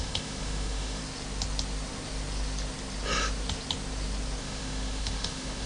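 Computer mouse clicking, in quick pairs about four times, over a steady low hum. There is a short scuffing noise just past the middle.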